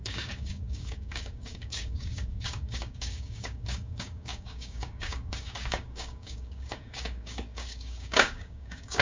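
A tarot deck being shuffled by hand: a quick, continuous run of soft card flicks, with two louder card slaps near the end.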